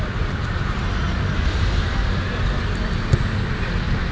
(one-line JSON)
{"title": "空軍十五村, North Dist., Hsinchu City - in the Park", "date": "2017-09-19 17:44:00", "description": "in the Park, Many children are on football lessons, traffic sound, bird, Binaural recordings, Sony PCM D100+ Soundman OKM II", "latitude": "24.80", "longitude": "120.96", "altitude": "23", "timezone": "Asia/Taipei"}